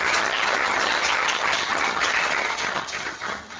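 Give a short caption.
Audience applauding.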